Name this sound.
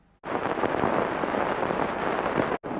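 film soundtrack noise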